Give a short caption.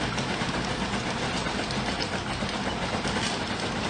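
Lombard steam log hauler driving: its steam engine working with a steady rumble and rapid clanking of the machinery and crawler tracks.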